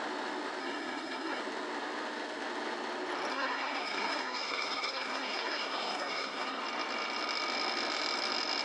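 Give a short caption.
Drill press running steadily as its bit is fed down into a block to bore holes.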